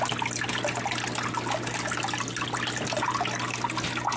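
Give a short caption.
A small paludarium waterfall trickling and splashing steadily into the pool below, over a steady low hum.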